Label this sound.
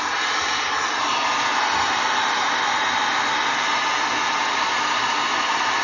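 heat gun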